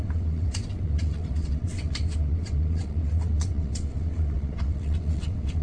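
Small irregular clicks and ticks of a Quantum EX 501 baitcasting reel being handled as its thumb screws are spun down, over a steady low hum.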